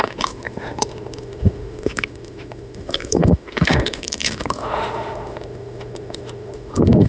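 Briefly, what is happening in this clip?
Wet mouth noises heard from very close.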